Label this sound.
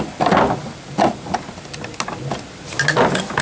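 Lego bricks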